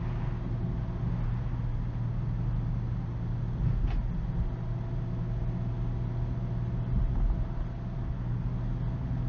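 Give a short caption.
BMW M240i's 3.0-litre turbocharged inline-six (B58) running at steady part-throttle revs.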